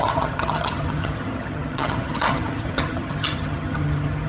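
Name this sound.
clock movement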